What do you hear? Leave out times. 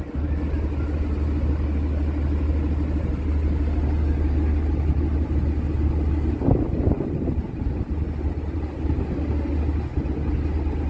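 Scania P380 truck's five-cylinder diesel engine running at a steady idle while it drives the loader crane's hydraulics as the boom is raised.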